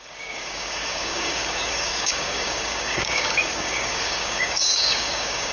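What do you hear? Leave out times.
Outdoor rural ambience: a steady hiss that comes up after a moment of silence.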